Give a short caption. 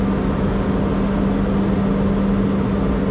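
Steady drone of a large ship's engines and machinery heard on board, a constant low hum with a few fixed higher tones over an even rushing noise.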